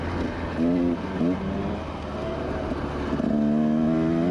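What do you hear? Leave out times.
Several racing engines running at once, revving up and down so their pitch rises and falls continually.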